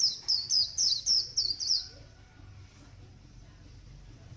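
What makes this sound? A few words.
white-eye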